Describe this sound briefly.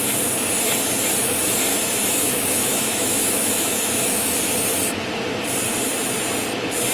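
Airbrush spraying thinned paint: a steady hiss of air with many brief breaks.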